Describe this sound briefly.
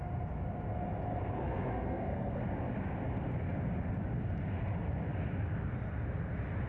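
Boeing 787 twin-engine jet airliner on its takeoff roll, engines spooled up to takeoff thrust.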